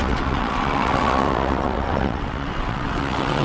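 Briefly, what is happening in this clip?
Outdoor roadside sound of traffic passing.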